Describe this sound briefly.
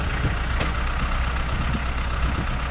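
Diesel engine of a Branson 4220 compact tractor running steadily as the tractor drives along, with a constant low hum.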